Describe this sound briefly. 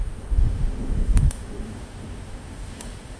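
A few sharp computer mouse clicks, in close pairs and singles, over a steady low hum.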